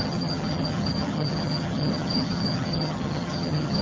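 A high-pitched chirp repeating evenly, a little over two times a second, over a low steady hum.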